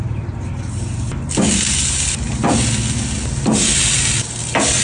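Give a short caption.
Pellet grill's fan motor humming steadily.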